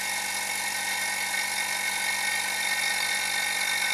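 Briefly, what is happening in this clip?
Vacuum pump running steadily with a high whine, pulling a vacuum on a resin-degassing chamber as trapped air bubbles out of the resin.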